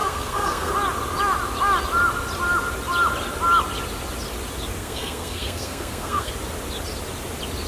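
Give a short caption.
Birds calling.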